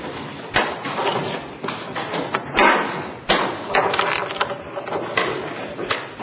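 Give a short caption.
Sharp knocks of chess pieces being set down on the board and the chess clock being hit during a fast blitz game: about a dozen quick knocks.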